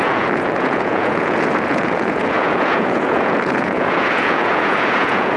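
Steady rush of wind buffeting a helmet-mounted camera's microphone as a mountain bike rolls fast down a dirt singletrack, mixed with the tyres' noise on the trail.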